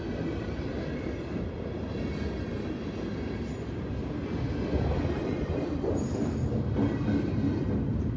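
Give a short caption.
Freight train passing: steel wheels rolling on the rails in a steady rumble, with high wheel squeals coming and going many times. A string of refrigerated boxcars goes by.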